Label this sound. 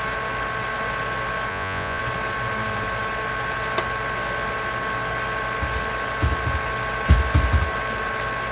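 hum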